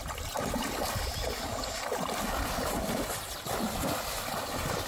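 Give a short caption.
Water sloshing and trickling around a horse as it wades into a farm pond and swims with a rider on its back.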